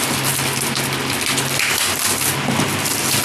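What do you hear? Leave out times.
Clear plastic shrink-wrap being peeled off a cardboard hard-drive box and crumpled, a dense run of crackles and crinkles with the box rustling as it is handled.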